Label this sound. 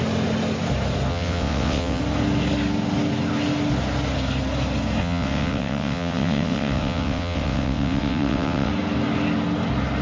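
freight train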